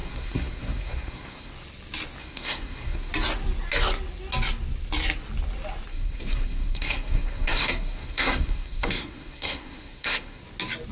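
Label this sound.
stirring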